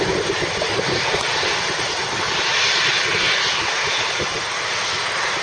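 Jet engine noise from an Air Canada Boeing 767-300ER on the runway: a steady rushing sound over a low rumble, its hiss swelling about halfway through.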